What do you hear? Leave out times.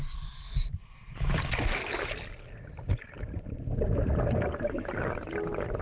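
A diver enters the sea from a dive boat with the camera.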